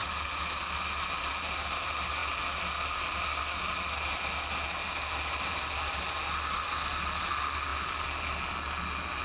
Sound effects > Objects / House appliances
COMCam-Blue Snowball Microphone, CU Canon DL 9000, Click, Auto Wind, Shutter Nicholas Judy TDC
A Canon DL-9000 camera click, auto winding then shutter.
camera, Blue-brand, shutter, auto-winder, click, canon, dl-9000, Blue-Snowball